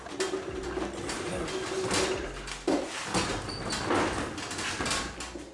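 Old steel diesel fuel tank from a VW T25 being handled onto a wheeled metal trolley. A steady squeak lasts about two seconds, followed by several scrapes and knocks of the metal tank.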